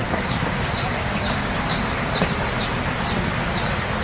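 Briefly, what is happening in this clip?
Outdoor wildlife ambience.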